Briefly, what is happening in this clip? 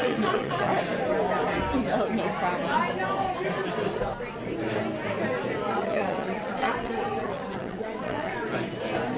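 Many people talking at once: a steady, overlapping crowd chatter in a large hall, with no single voice standing out.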